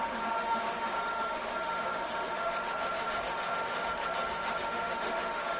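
Milling machine running, its end mill cutting the end of a small metal bracket to trim it to length: a steady mechanical whine with a fine, fast, even ticking over it.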